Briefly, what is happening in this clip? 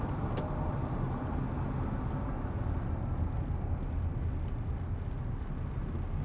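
A car driving in city traffic: steady low engine and road noise.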